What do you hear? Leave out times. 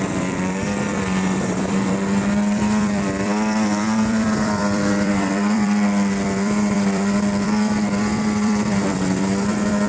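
Radio-controlled Yak 54 aerobatic model plane hanging nose-up on its propeller, its engine and propeller giving a steady drone.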